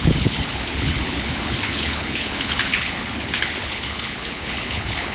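Heavy cyclone rain falling steadily in a dense, even hiss. A brief low thumping comes about half a second in.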